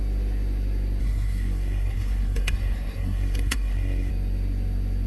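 2016 Mazda6's four-cylinder engine idling steadily just after starting, a low even hum, with a few faint clicks about halfway through.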